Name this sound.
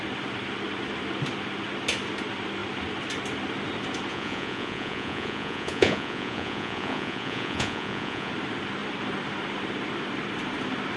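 pliers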